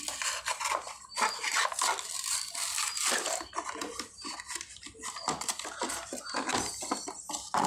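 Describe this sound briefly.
Clear plastic blister pack being torn and peeled off its cardboard backing, with crinkling plastic and sharp crackles, to free a toy car.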